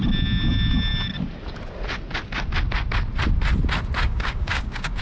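Metal detector sounding a steady, multi-pitched target tone for about a second and a half. Then rapid, even scraping in the dirt, about five strokes a second, as the ground over the target is dug away.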